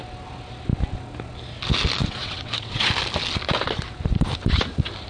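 Handling noise on a handheld phone's microphone: irregular knocks and rustling, busiest from about one and a half seconds in until about four and a half seconds in.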